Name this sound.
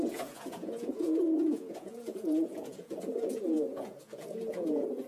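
pigeon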